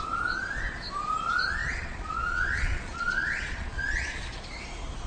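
A gibbon calling: a series of rising whoops, each sliding up about an octave, coming quicker and shorter as the series goes on, then fading, over a low background rumble.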